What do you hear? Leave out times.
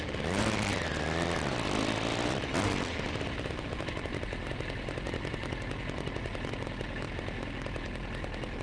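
Motorcycle engines running in a slow group ride, heard from onboard a motorcycle. The engine note rises and falls a couple of times as the bikes speed up and ease off, with a few short knocks.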